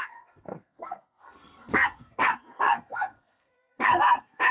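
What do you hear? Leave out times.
Miniature pinschers barking: rapid strings of short, sharp barks, repeated over and over with only a few brief pauses.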